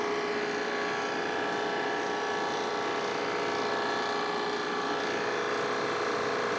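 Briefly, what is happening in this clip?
Inficon refrigerant recovery machine running steadily with a motor hum, purging its hoses of R-134a after recovering the refrigerant from the car's A/C system.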